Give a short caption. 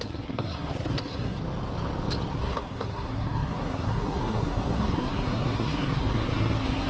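Metal spatula clanking and scraping in a steel wok as fried noodles are stir-fried over a gas burner.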